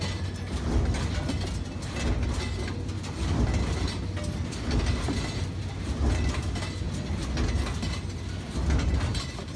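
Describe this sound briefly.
Coil-fed metal stamping press line running: a steady low machine hum under rapid, repeated metallic clanks and the clinking of metal parts.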